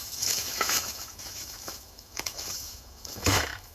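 A single sledgehammer strike, steel on steel, on the top of a threaded screw-type log-splitting wedge, driving its tip into a log, about three and a half seconds in, with a brief ring after it. A few faint knocks come before it.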